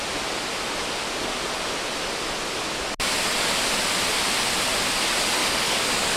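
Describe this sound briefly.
Steady rushing noise of a tall waterfall, about 50 metres high.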